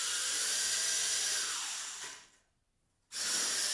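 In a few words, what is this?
quadcopter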